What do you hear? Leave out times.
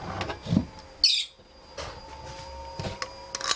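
A screw-clamp fret press being worked on a Martin D-28 acoustic guitar as new frets are pressed into the fretboard: scattered knocks and clicks of the clamp and its screw against the guitar.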